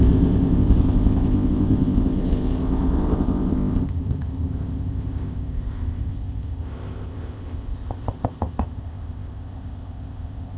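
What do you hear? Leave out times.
Sport motorcycle engine heard from the rider's camera while riding in traffic, with wind rushing over the microphone.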